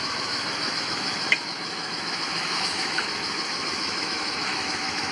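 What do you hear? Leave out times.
An SUV's engine idling steadily.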